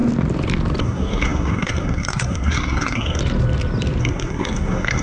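Cat crunching dry kibble: irregular sharp crunches, one loudest about two seconds in, over a steady low purr.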